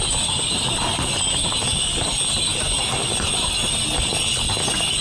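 Horseshoes on asphalt: several shod horses walking past, their hooves clip-clopping in an irregular, overlapping patter. A steady high-pitched drone runs underneath.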